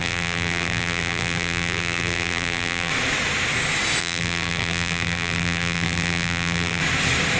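Steady rushing noise with a low hum under it and faint brief crackles now and then.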